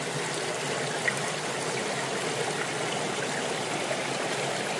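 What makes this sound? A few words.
stream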